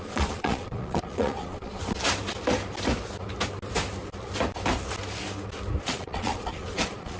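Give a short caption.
Parcels, cardboard boxes and plastic mailer bags, set down one after another onto a pile: a quick, irregular run of knocks and thuds.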